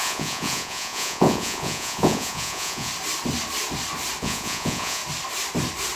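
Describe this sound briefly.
Drywall being sanded by hand.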